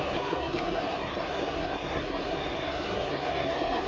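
Steady mechanical hum of an ATC CNC router running as its spindle head travels to the disc-type automatic tool changer for a tool change.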